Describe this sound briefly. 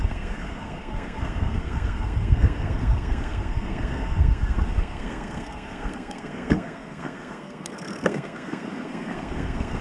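Wind buffeting the microphone of a camera on a moving electric mountain bike.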